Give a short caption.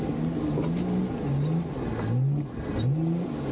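Nissan Patrol's engine, heard from inside the cabin, revving hard again and again.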